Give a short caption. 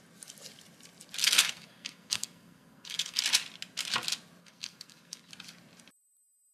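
Disposable plastic gloves and baking paper crinkling and rustling as hands pull apart, portion and press soft cookie dough, in many short, irregular rustles.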